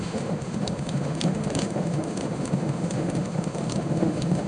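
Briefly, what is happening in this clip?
Wood fire burning in a fireplace: a steady low rush of flames with irregular crackling and occasional sharp pops throughout.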